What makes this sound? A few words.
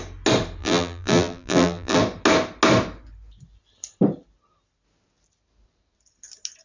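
hammer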